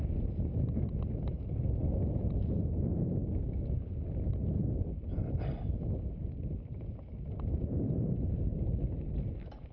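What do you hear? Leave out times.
Trek Rumblefish Elite mountain bike descending a rocky dirt singletrack at speed: a constant low rumble of the tyres and wind on the bike-mounted camera's microphone, with frequent clicks and clatters as the bike rattles over rocks and roots.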